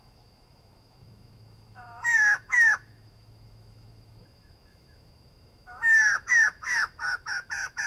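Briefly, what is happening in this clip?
Female white-crested laughingthrush calling: short bursts of repeated notes.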